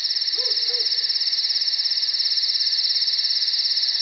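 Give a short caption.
Countryside night ambience: a steady high-pitched chorus of night insects.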